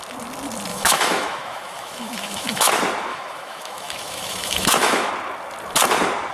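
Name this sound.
pistol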